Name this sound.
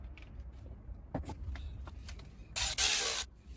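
electric ratchet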